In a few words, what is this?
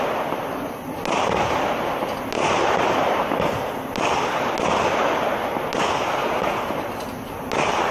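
firework cake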